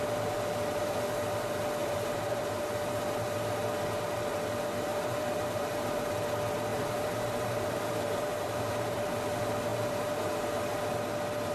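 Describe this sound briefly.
Round-rod sanding machine running steadily while wooden dowels and curved chair parts are fed through its sanding head: a constant whine over an even rushing noise.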